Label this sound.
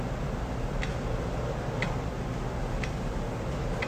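clock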